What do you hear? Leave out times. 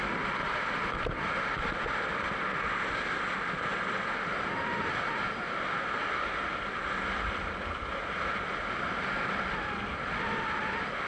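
Skis running and scraping over packed snow during a fast downhill run, with wind rushing over the action camera's microphone.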